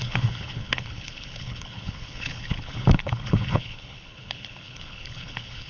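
Mountain bike ridden fast over a rough dirt trail: a steady rumble with clunks and rattles as the bike hits bumps, the sharpest knocks about one second and three seconds in.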